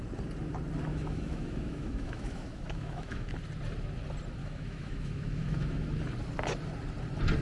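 Lexus LX470's V8 engine running at crawling speed as the SUV drives over slickrock, a low steady hum under tyre noise, with a few short crackles near the end.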